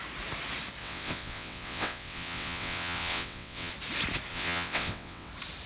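Bare foot moving in a basin of water: faint swishing and sloshing in soft waves, with a few sharp little splashes.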